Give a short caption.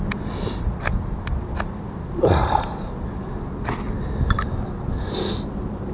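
Ferro rod scraped with a steel striker several times, short sharp scrapes, until the cotton-ball tinder catches, with sniffling from a runny nose in between.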